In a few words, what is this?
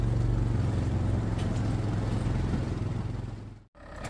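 tractor engine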